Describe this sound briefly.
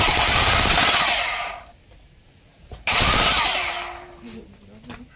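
Corded electric jackhammer, its burnt stator and rotor freshly rewound, chiselling into a lump of concrete on a test run.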